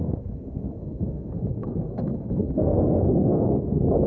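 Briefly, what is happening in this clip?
Downhill mountain bike rattling and clattering over a rocky, stony trail: tyres on loose stones and the bike knocking over the rough ground. The noise comes in uneven surges, louder and quieter, with occasional sharp clacks.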